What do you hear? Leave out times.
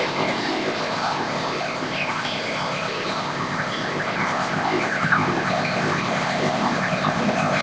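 Indistinct voices over a steady outdoor background noise.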